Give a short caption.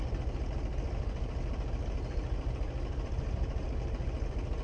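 Diesel tractor engine running at a steady speed, driving a water pump; a constant, unchanging drone.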